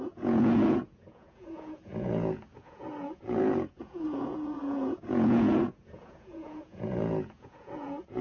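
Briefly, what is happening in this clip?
A rhinoceros calling.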